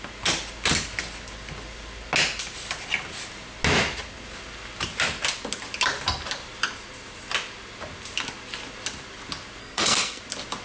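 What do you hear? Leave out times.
Plastic retaining clips of a Tesla Model 3 trunk lid trim panel snapping loose as the panel is pried off with a plastic pry tool: a series of sharp snaps and clicks, some single and some in quick clusters, with quieter gaps between. The snapping is the clips releasing, not the panel breaking.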